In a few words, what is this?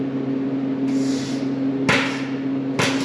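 welder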